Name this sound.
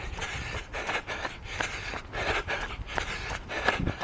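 footsteps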